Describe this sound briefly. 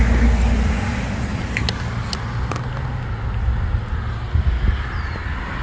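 Gas-powered skateboard riding along an asphalt path: a steady low rumble of its small engine and wheels on the pavement, with wind on the microphone and a few sharp clicks.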